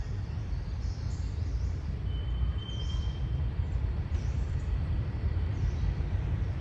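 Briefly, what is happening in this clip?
Outdoor ambience.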